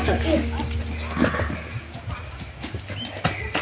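Children playing with a plastic-bag ball on grass: faint voices, and a few dull knocks from kicks and footsteps near the end.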